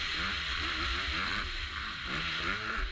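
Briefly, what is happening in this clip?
Motocross bike engine racing on a dirt track, revving up and down repeatedly as the rider works the throttle through gears, heard over heavy wind rush on the on-board microphone.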